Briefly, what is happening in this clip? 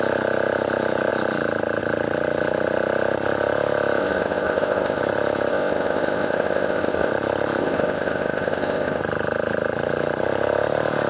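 Two-stroke chainsaw cutting a squared ulin (Bornean ironwood) log.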